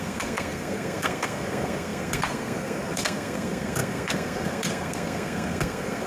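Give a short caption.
A hand tool striking over and over.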